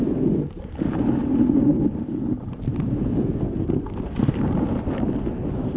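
Wind buffeting the camera's microphone while moving down a snowy ski slope: a steady low rushing that drops away briefly about half a second in and fades out at the very end.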